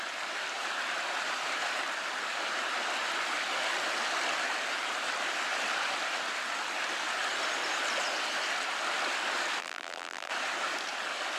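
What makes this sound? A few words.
creek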